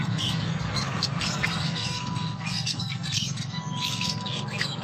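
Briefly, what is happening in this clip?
Many caged songbirds chirping and twittering together in quick, overlapping calls, over a steady low hum.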